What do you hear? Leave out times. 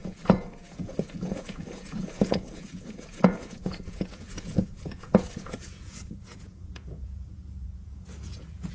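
Irregular metallic clinks and taps of hand tools and bolts as the mounting bolts of a new AC compressor are fitted by hand.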